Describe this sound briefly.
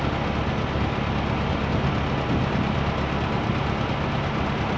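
Large engine idling steadily with a low, even hum.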